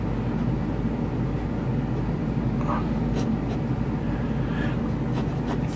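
Pencil lead scratching on drawing paper as short lines of a rectangle are sketched, a soft steady scratch with a few faint sharper strokes.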